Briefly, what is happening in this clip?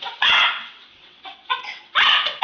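English Cocker Spaniel barking excitedly at balloons.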